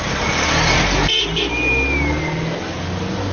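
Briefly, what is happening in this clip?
Cars and a pickup truck driving past close by on a paved street, engines running with tyre and road noise.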